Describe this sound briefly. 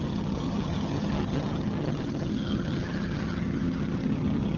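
Briggs & Stratton LO206 four-stroke single-cylinder kart engine running at racing speed.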